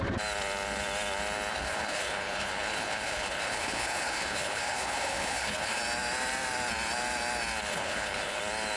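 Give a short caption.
ATV engine running as the four-wheeler rides along a dirt trail, its pitch wavering up and down with the throttle.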